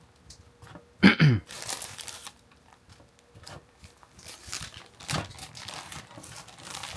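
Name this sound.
plastic bag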